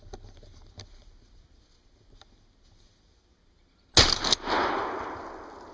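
A single gunshot about four seconds in: a sharp crack, then its echo rolling through the woods and fading away over about two seconds.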